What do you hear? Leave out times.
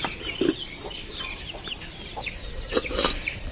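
Domestic chickens clucking and a rooster crowing in the background, mixed with clicks and knocks from handling raw chicken pieces and clay pots.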